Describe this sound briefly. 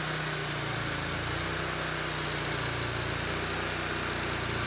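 Wood-Mizer LX150 portable band sawmill running, its engine working steadily as the band blade saws through a red pine log.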